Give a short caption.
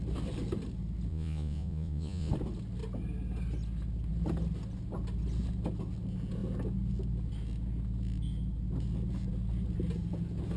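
A Jeep Wrangler JK's 3.8-litre V6 engine drones steadily from inside the cabin as the Jeep crawls over a rough dirt trail, with scattered knocks and rattles from the body and suspension.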